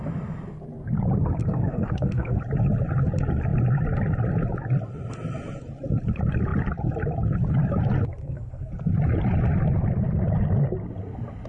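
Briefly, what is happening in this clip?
Scuba diver breathing through a regulator underwater.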